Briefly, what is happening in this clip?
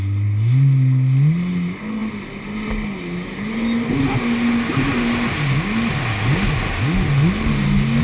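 Runabout jet ski engine running under the rider at speed, its pitch rising and falling over and over as the throttle is worked through turns, with rushing wind and water spray.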